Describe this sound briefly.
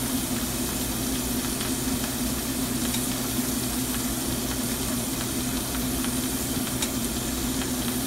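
Shrimp and mushrooms sizzling in a frying pan.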